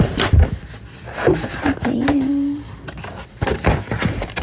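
Handling noise of a paper picture book and the phone filming it: a string of uneven clicks, taps and paper rustles as the book is shifted and pages are touched, the loudest knock coming near the end.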